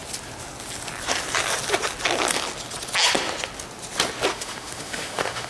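Exam glove being pulled onto a hand: a scattered series of short snaps and rubbery rustles, the loudest about three seconds in.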